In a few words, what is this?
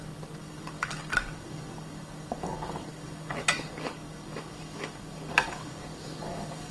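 cutlery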